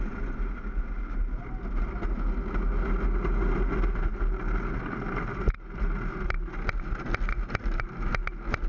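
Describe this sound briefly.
Soap box cart rolling fast downhill on asphalt: a steady rumble and hiss of hard wheels on the road with wind noise.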